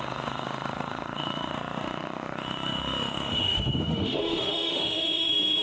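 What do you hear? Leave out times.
Motorcycles running close behind bullock carts.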